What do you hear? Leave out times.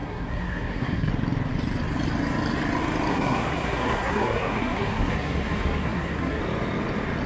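Street traffic heard from a moving car.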